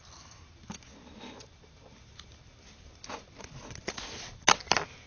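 Handling noise: rustling and scattered light clicks as the camera and dolls are moved about, ending in two sharp clicks in quick succession.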